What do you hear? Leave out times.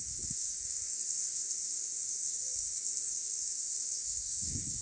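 Steady high-pitched hiss of background noise.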